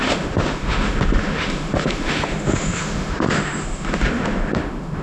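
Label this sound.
footsteps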